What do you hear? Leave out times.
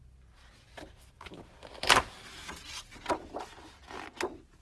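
Sheets of 12x12 scrapbook paper being handled: rustling, sliding and flapping as they are picked up, turned over and laid down, in irregular short bursts.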